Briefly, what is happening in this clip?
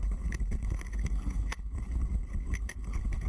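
Loud, continuous rumble of wind buffeting the microphone of a camera riding on a mountain bike descending a dirt trail at speed, with many rattling knocks from bumps in the trail.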